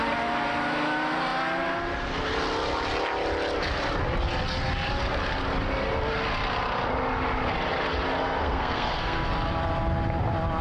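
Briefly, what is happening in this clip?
Engines of a field of racing sports cars revving and changing gear as they lap, several engines overlapping with pitches rising and falling as cars pass.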